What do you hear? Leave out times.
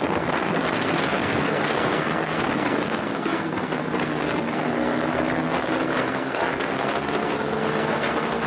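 Engine of a 125 cc four-stroke prototype racing motorcycle revving hard from an onboard camera, its pitch climbing and dropping with gear changes and braking.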